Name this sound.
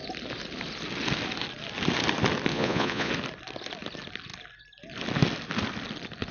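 rustling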